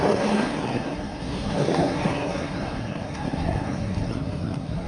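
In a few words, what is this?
sea waves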